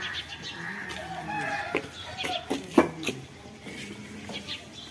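Chickens clucking on and off, with a single sharp knock about three seconds in.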